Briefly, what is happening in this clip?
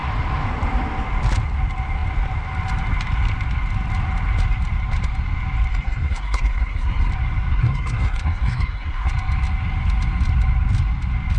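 Road bicycle being ridden on asphalt, heard from a handlebar-mounted camera: a steady low rumble of wind and road, a faint steady whine of several high tones, and scattered irregular clicks and ticks.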